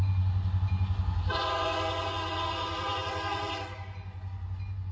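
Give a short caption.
Air horn of the diesel locomotives leading a freight train of ex-Norfolk Southern SD60Ms, blown long, long, short, long as the grade-crossing warning.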